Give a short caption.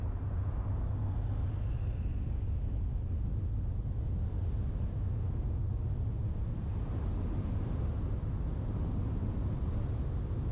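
Car driving at a steady pace: continuous tyre and road noise with a low wind rumble on the microphone.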